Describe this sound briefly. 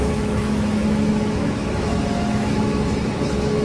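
Steady machinery hum: a low rumble under a constant pitched drone, with a few faint clicks.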